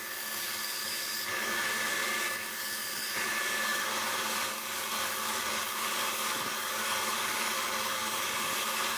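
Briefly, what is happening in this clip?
Ryobi belt sander running steadily while a steel batarang is pressed to the belt, grinding the paint off its bevel.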